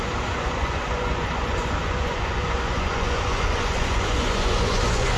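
Steady low engine rumble in a ferry port, slowly growing a little louder toward the end.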